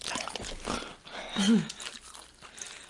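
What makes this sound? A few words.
chewing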